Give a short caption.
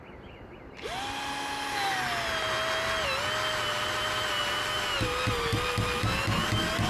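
Cordless drill driving screws into a pine board.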